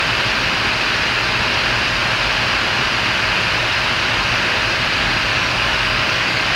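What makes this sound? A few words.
room tone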